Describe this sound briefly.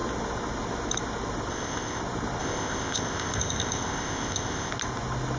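iPod nano 4th-generation click wheel ticking as the menus are scrolled.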